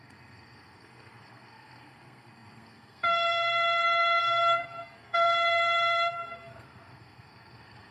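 Horn of the approaching QSY diesel-electric locomotive, sounded twice on one steady note: a blast of about a second and a half, then a shorter one of about a second after a brief gap. A faint low rumble lies under it throughout.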